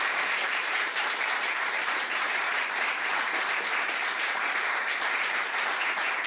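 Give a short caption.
Roomful of people applauding.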